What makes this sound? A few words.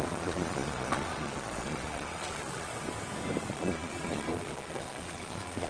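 wind and water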